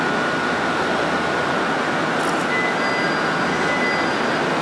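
Steady hiss of a stationary Ichibata 2100 series electric railcar's onboard equipment running at the platform, with a thin steady whine and a brief tick about halfway through.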